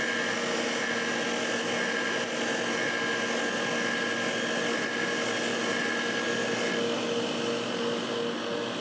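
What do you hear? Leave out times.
Magna-Matic MAG-8200 belt grinder with a 2-inch abrasive belt: a few clicks.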